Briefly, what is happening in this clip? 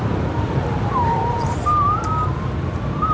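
A siren wailing in slow sweeps that fall and rise in pitch, heard over steady road traffic noise.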